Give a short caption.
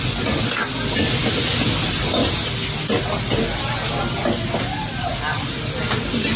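Stir-frying in woks: food sizzling while metal ladles stir, scrape and knock against the woks.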